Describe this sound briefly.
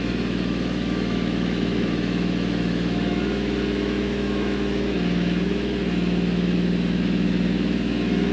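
Engine of the compact earthmoving machine running steadily while picking up brush piles.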